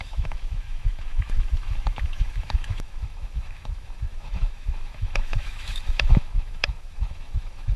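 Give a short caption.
Mountain bike riding heard through an action camera's microphone: a continuous low rumble of wind and jolts buffeting the mic, with scattered knocks from the bike over the rough trail.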